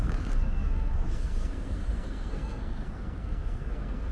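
Outdoor city street ambience: a steady low rumble of traffic and wind, easing slightly over the few seconds.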